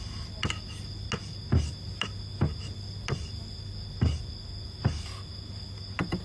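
A series of sharp, irregular clicks or taps, about a dozen over six seconds, the last two close together, over a faint steady high-pitched tone.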